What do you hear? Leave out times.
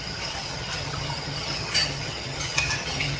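Spoons clinking and scraping on plates as people eat.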